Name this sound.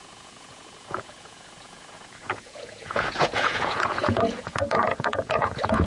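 wading splashes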